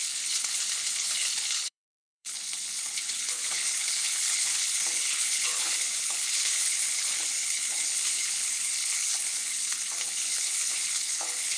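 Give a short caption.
Sliced onions sizzling in hot oil in an iron kadai, stirred with a slotted spatula that scrapes and clicks against the pan now and then.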